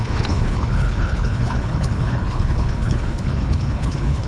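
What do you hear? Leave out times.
A steady low rumble.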